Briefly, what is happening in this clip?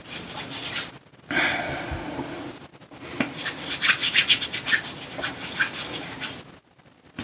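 Palms rubbing together to work hair styling product between the hands: faint, quick rubbing strokes in short spells with a few brief pauses.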